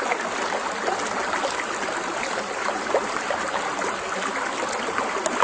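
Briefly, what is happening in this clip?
Babbling brook: a small stream's water flowing in a steady, even rush with fine trickling.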